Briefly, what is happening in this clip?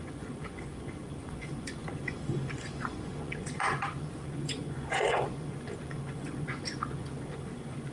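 Close-miked eating sounds: a bare hand squishing through rice and milk in a steel plate, with chewing and scattered wet smacks and clicks.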